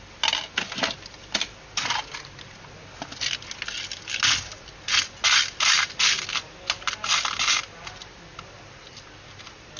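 Hands handling the plastic and metal parts of an opened PS4 Slim's disc drive: scattered clicks and small knocks, the sharpest about four seconds in, followed by a quick flurry of clicks.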